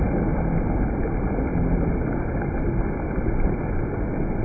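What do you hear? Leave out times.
Small waves breaking and washing in over a sandy shore, a steady low rush of surf without distinct separate crashes.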